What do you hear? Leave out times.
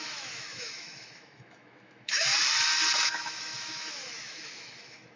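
Black & Decker cordless drill-driver backing screws out of a laptop's bottom panel.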